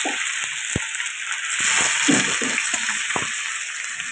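Pieces of boiled buffalo tripe sizzling in hot oil with cumin in a wok, just tipped in: a steady frying hiss, louder around two seconds in, with a few small clicks and knocks.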